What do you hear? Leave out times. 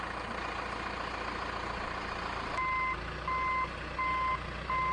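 Diesel engines of a John Deere backhoe and a tractor running.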